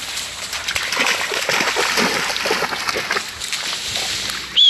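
A bulldog puppy splashing and wading through a shallow flooded puddle, the water sloshing around its legs. Near the end, a short, loud, high whistle.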